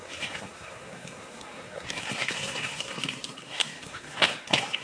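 Rinse water trickling and draining off a bowl of brass cartridge cases into a stainless steel sink, with a few sharp clinks of the brass cases in the second half.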